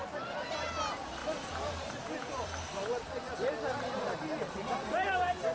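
Crowd of roadside spectators shouting and cheering, many voices at once, with one voice shouting "¡Vuela!" near the end.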